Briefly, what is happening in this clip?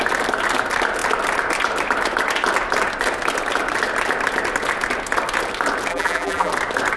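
Applause.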